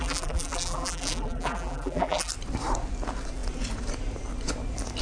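Close-miked chewing and mouth sounds of a person eating soft bread, a run of short wet smacks and clicks.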